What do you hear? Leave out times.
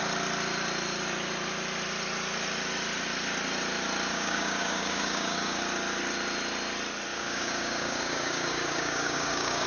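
Gas pressure washer with a Honda GCV190 single-cylinder engine running steadily under load, with the hiss of water spraying from a 15-inch surface cleaner onto concrete.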